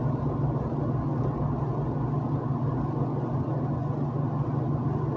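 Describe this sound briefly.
A steady, unchanging low mechanical hum, like a fan or ventilation running.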